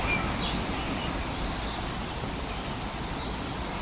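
Outdoor countryside ambience: a steady low rumble and hiss, with a few faint bird chirps in the first second.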